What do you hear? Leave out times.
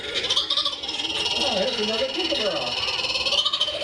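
A parrot calling.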